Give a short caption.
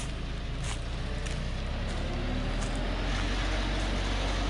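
Diesel engine of a heavy truck loaded with acacia logs running at low revs as it creeps forward down a steep dirt slope.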